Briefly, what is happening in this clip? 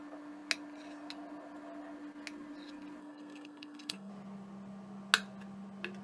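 Kitchen knife slicing boiled taro root on a wooden chopping board.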